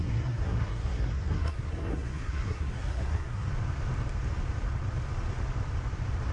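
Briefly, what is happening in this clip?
Steady wind buffeting on the microphone of a camera riding on a moving motorcycle, with the rumble of the ride underneath.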